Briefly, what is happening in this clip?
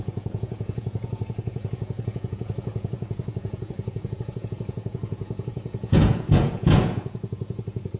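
A steady, finely pulsing motor hum under faint sizzling of chicken and capsicum frying in a pan.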